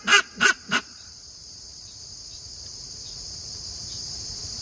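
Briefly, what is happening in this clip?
Gillow Outdoors Weekend Warrior duck call blown in a greeting call: three quick runs of about eight quacks each, each run fading in loudness.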